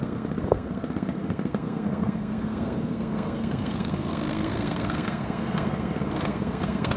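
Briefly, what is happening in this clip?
A stream of vintage Vespa and Lambretta scooters riding past one after another, their small engines buzzing and revving as each one goes by, louder in two waves.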